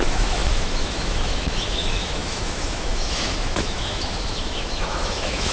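Rustling and crackling of a groundcloth being spread and smoothed by hand over dry leaf litter, with a couple of sharp ticks and the rustling growing louder near the end. Faint bird chirps sit behind it.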